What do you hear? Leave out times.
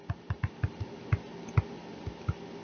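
Stylus tapping and clicking against a tablet screen while writing by hand: about ten sharp, irregularly spaced clicks.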